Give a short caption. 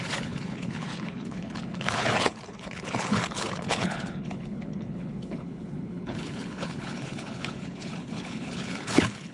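Plastic-wrapped packs of ice blocks being handled and stacked onto a freezer shelf.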